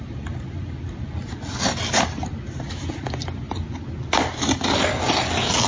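Swiss Army knife blade slitting and scraping along packing tape on a cardboard box, with the tape tearing. A sharp tap about two-thirds of the way in is the loudest sound.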